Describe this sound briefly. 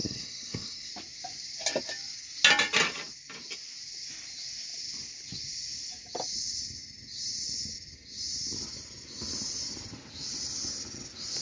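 Garlic cloves being pounded and crushed with a hand-held stone on a flat grinding stone.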